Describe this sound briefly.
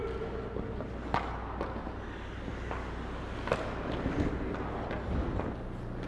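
Ice hockey play: skates scraping and carving on the ice.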